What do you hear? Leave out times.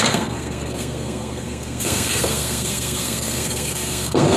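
Steel hand tools clinking, tapping and scraping against the aluminium valve body of a 4T40E automatic transmission as it is taken apart: an irregular run of sharp metallic clicks and knocks.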